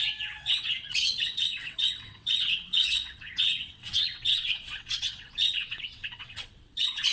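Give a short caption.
Caged budgerigars chattering and warbling without a break, with many short, sharp chirps mixed in.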